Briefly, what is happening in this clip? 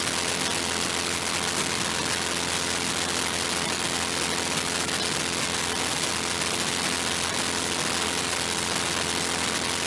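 The engine of a small ground-effect craft running steadily, a constant drone with several fixed tones under a rushing noise.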